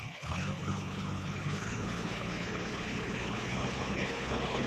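A motor vehicle engine running steadily, starting about half a second in, with a higher steady whine joining around the middle.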